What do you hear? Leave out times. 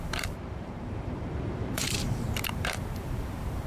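Suppressed .22 rimfire shots from a Henry lever-action rifle fitted with a SilencerCo Sparrow 22 suppressor.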